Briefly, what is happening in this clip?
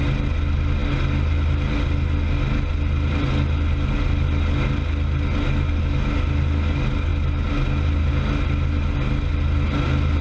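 Motorboat engine running steadily at speed, running smoothly, over the rush of churning wake water.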